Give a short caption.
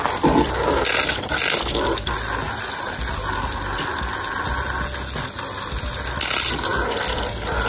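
Stream of water from a hose splashing steadily onto a Plasti Dip-coated Jeep grille.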